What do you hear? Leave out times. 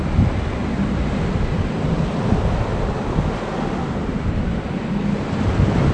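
Sea waves washing onto the shore in a steady surf, with wind buffeting the microphone in uneven low rumbles.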